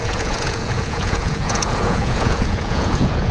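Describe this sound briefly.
Wind noise buffeting the camera's microphone as a mountain bike descends a dirt trail at speed, with tyre noise on the dirt and short knocks and rattles from the bike over bumps.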